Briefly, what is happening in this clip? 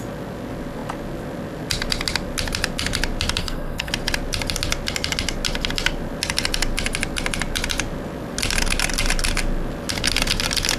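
Mechanical keys of a 12-key macropad fitted with Akko CS switches being typed on.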